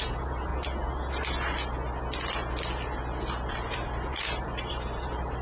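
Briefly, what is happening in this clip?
Tarot cards being handled and laid down on a cloth-covered table: scattered soft flicks and slaps of card stock.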